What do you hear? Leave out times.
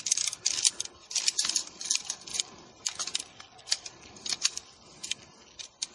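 Aluminium tent pole segments clinking and clicking against each other as they are joined into poles.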